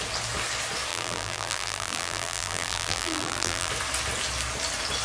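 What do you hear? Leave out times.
Chopped garlic and onion sizzling in hot oil in an aluminium kadhai, a steady sizzle with many small crackles, as they fry toward brown.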